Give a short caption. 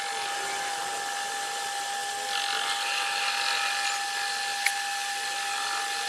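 Metal lathe turning a steel shaft under a cutting tool: a steady motor and gear whine with the hiss and scrape of the cut.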